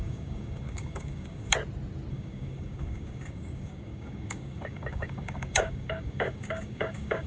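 Circuit-bent Protech toy keyboard glitching through its speaker: a few scattered clicks, then, from about two-thirds in, a steady ticking of short blips at about four a second.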